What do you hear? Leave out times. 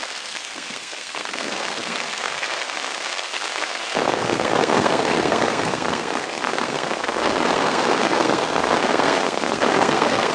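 Hard, wind-driven rain pouring down on garden plants: a dense hiss that swells and eases over the stretch.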